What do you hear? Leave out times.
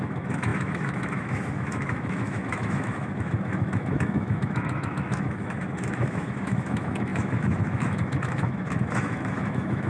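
A small fishing boat's engine running steadily under wind and sea noise.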